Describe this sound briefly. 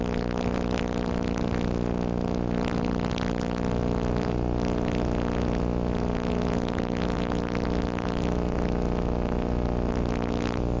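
A loud, steady buzzing hum with many crackles over it, with no change through the whole stretch.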